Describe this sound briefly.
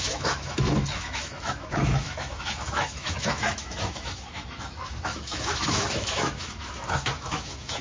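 An XL pitbull puppy and a French bulldog wrestling: dogs panting.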